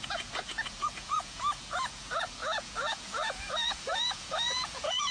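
Puppy yipping: a steady run of short, high-pitched yips, about three a second, starting about a second in after a few light clicks.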